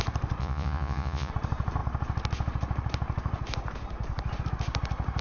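Honda H'ness CB350's single-cylinder engine running steadily at low speed, a fast, even exhaust beat, with scattered sharp clicks and clatter from the tyres on the loose gravel road.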